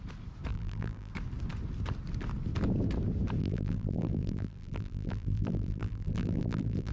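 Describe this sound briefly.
A runner's footsteps on an asphalt road, a quick train of footfalls, with gusts of low wind rumble on the microphone.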